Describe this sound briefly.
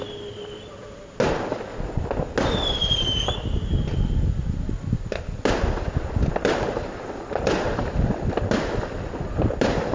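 Aerial fireworks bursting.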